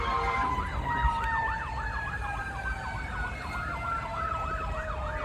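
Emergency vehicle sirens sounding at a crash scene: one in a rapid up-and-down yelp, about three cycles a second, another holding a long tone that slowly falls in pitch. Under them runs the low rumble of freight cars rolling over the crossing.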